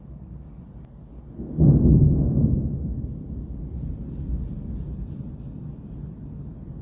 Soundscapes > Nature
STORM-Samsung Galaxy Smartphone, CU Thunder, Booms, Rumbles, Then Heavy Rain Composite Nicholas Judy TDC
Thunderstorm with booms and rumbles, followed by a composite adding heavy rain.